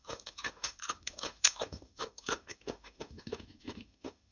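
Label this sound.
eating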